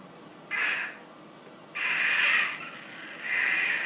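A baby squealing: three short, high squeals, one about every second and a half.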